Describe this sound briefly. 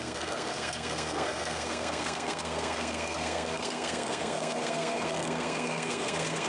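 Greenworks Pro 60V electric zero-turn riding mower driving with its blades spinning, cutting tall grass and weeds: a steady motor whine over the rush of the cutting deck.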